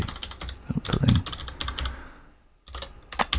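Typing on a computer keyboard: a run of quick key clicks, a short pause a little past halfway, then a few more keystrokes.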